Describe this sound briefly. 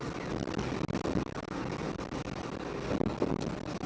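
Car driving at highway speed, a steady rumble of road and wind noise heard from inside the cabin.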